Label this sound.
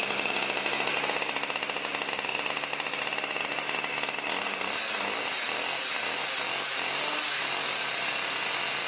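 string trimmer engine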